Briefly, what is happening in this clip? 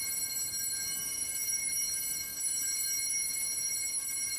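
Altar bells rung without a break in a steady, high, metallic ringing while the Blessed Sacrament is raised in blessing.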